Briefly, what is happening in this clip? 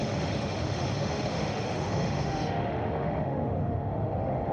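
Metrovagonmash 81-760 metro train pulling out of the station and speeding up past the platform. A steady high whine from its traction equipment sits over a rumble of wheels on rail that grows louder as the cars go by.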